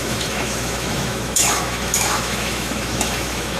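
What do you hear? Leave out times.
Softened tomatoes frying and sizzling in a stainless steel kadai over a raised flame, stirred with a spatula that knocks and scrapes against the pan several times. This is the frying-down stage of tomato chutney.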